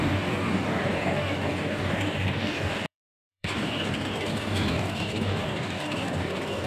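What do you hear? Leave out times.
New Holland combine harvester running while harvesting chickpeas: a loud, steady drone of its engine and threshing machinery.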